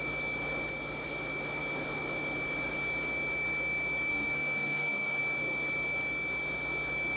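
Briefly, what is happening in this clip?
Aquarium pump running: a steady rushing hum with a constant high whine.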